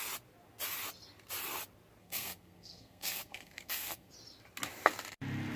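Aerosol spray-paint can sprayed onto a sheet-metal cover in a series of short hissing bursts, about one a second, each under half a second long.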